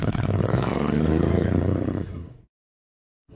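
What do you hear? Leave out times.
Honda CRF1000L Africa Twin's parallel-twin engine, breathing through a LeoVince LV One slip-on exhaust, pulling away and revving up hard. After a brief silent cut come three separate flybys, each swelling to a peak as the bike passes and falling in pitch as it goes away, with short gaps of silence between them.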